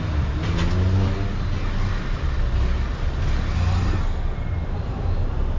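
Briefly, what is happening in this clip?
City street traffic: motor vehicles running past with a steady low engine rumble.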